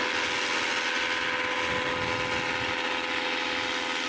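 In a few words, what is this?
paramotor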